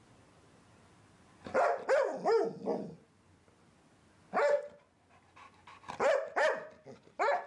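Springer spaniel barking in short yelping barks that bend down in pitch. There is a quick run of about four about one and a half seconds in, a single bark near the middle, and a few more near the end.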